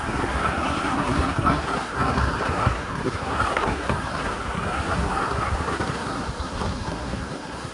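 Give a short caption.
Skis hissing over snow on a downhill run, with wind buffeting the microphone; the rushing swells and eases but never stops.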